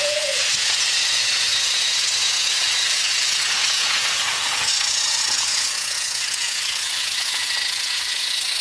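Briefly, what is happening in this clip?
Several battery-powered Thomas & Friends toy trains running on plastic track: a steady whirring, rattling hiss of their small electric motors and wheels.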